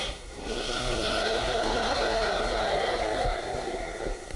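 A man breathing deeply and audibly while holding a yoga locust pose with his legs lifted: one long breath of about four seconds, starting about half a second in, with short pauses either side.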